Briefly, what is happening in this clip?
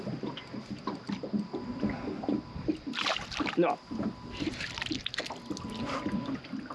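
Scattered knocks and clicks of rod, reel and hull as a hooked barramundi is fought beside a small boat.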